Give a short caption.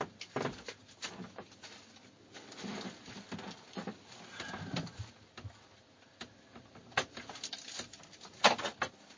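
Irregular clicks, knocks and rustling of someone handling things and a plastic carrier bag in a small cabin.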